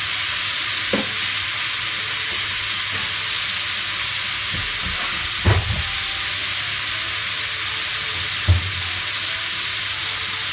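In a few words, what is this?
frying food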